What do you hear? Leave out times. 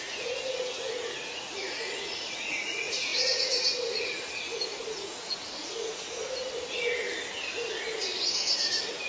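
Wild birds in a tropical forest.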